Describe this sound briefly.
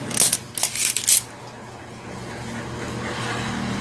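Sharp clicks and taps in four short clusters, from tools working a circuit board while a capacitor is desoldered with a soldering iron, over a steady low hum.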